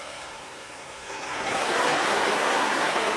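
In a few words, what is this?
waves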